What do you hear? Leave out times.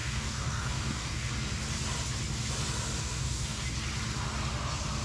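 Steady rushing hiss of a firefighter's hose nozzle spraying water at a shed fire, with a low steady hum underneath and a few light knocks.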